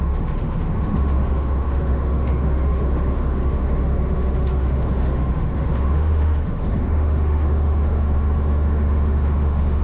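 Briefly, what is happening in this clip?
Dump truck's engine running steadily at road speed, a loud low drone heard inside the cab along with road noise; the drone dips briefly a few times.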